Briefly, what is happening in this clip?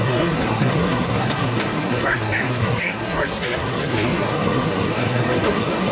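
Steady flight-deck noise of a Boeing 757-200ER taxiing after landing: idling engines and air-conditioning rush under a thin, steady whine.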